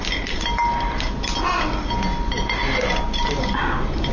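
Crab shell cracking and clicking as fingers pry the top shell off a crab, a quick irregular run of small cracks.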